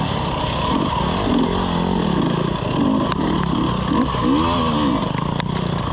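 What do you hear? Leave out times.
Dirt bike engine heard close up from the bike itself, revving up and down again and again as the throttle is worked over rough trail, with scattered sharp knocks.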